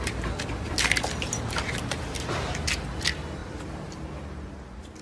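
A husky clambering up a tree trunk: its claws scratch and scrape on the bark and leafy branches rustle and crack. A quick flurry of sharp scrapes and cracks thins out near the end.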